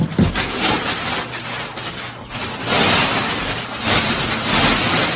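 Gift wrapping paper being ripped and crumpled, several loud rustling tears, the loudest about three seconds in and again near the end, with a short thump about half a second in.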